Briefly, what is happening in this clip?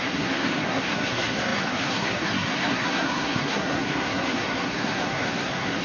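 Freight train cars rolling past at speed: a steady rumble and clatter of steel wheels on rail.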